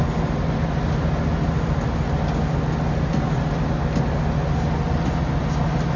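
Boat engine running steadily: a constant low drone.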